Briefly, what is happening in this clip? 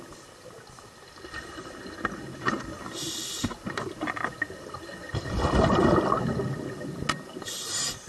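Scuba breathing heard underwater.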